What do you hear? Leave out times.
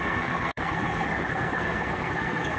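Small stationary engine running steadily, driving a rice-grinding mill by a long flat belt as soaked rice is ground into wet batter for noodles.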